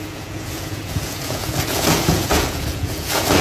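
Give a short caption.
A heavy flour sack being shaken and knocked against the rim of a dough mixer bowl as flour is emptied into it: several clusters of thumps and flapping knocks over a low steady hum.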